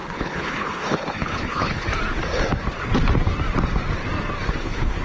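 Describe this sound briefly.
An electric mountain bike climbing a rough dirt trail.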